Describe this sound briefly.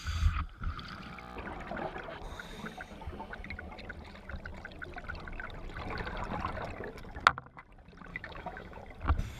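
Scuba diver breathing through a regulator underwater.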